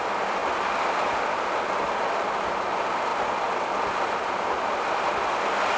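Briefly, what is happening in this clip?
Typhoon wind and rain buffeting a stopped car, heard from inside through the dashcam.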